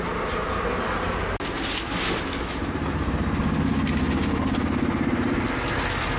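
Steady stall background noise with a pulsing engine sound that swells about three and a half seconds in and fades by about six, and light paper rustles as a frankie roll is wrapped in a sheet of paper.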